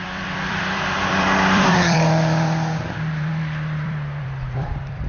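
Rally car passing at speed: its engine grows louder up to about one and a half seconds in, drops sharply in pitch as it goes by, then fades as it draws away.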